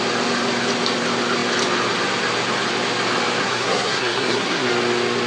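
Steady machinery and fan hum of a 35 mm cinema projection booth, an even noise with a few constant low hum tones, broken by a few faint clicks.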